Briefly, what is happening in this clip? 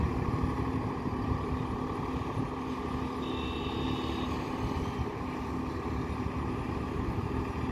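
Swaraj 855 tractor's three-cylinder diesel engine running steadily under load while it drives a rotavator through a flooded paddy field. A thin high tone comes and goes several times over the engine's drone.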